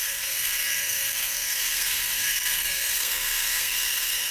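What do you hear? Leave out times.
Electric rotary shaver running steadily against the face, a constant motor whine with a rasping hiss as its heads cut stubble, and a few brief louder crackles later on.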